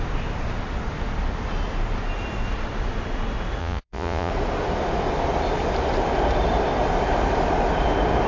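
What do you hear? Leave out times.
Mumbai Metro train running into the station: a rumble of wheels and motors that swells.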